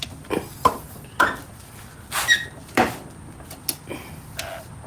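Aluminium cylinder of a Polaris RZR 800 twin being wiggled down over its pistons onto the crankcase: a series of sharp metal knocks and clunks, the loudest about three seconds in, with a short scrape just before it.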